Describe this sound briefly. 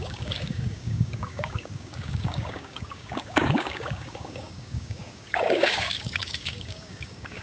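Water splashing on the surface of a lake.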